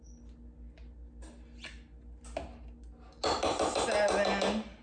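A metal spoon scraping soft butter spread out of a plastic tub and tapping lightly as scoops go into a mug, a few separate clicks. About three and a half seconds in comes a much louder, rapidly rattling burst lasting about a second and a half.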